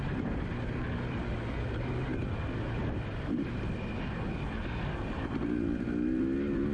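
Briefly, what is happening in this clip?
Off-road motorcycle engines revving up and down through the gears as dirt bikes ride past. There are several bursts of revving.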